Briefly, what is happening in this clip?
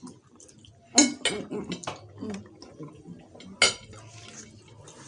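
Metal forks clinking and scraping on ceramic plates as noodles are twirled and eaten, with a few sharp clinks spread through.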